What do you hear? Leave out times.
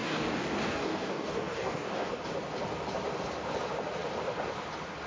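JNR KiHa 52 diesel railcar passing close and pulling away on departure.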